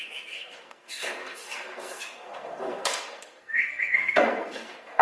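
A bird dog scrambling on rubber matting as it chases a thrown training bird and jumps back onto its stand: a run of scuffles and bumps. Short high chirping squeaks come near the start and again about three and a half seconds in.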